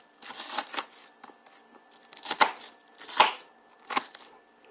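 Kitchen knife chopping an onion on a cutting board: about five separate cuts roughly a second apart, the loudest two about two and a half and three and a half seconds in.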